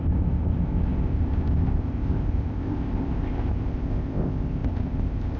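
Steady wind buffeting the microphone at riding speed, over a low rumble of wheels rolling on asphalt, with a few faint clicks.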